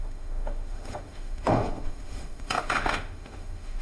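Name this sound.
spoon and pot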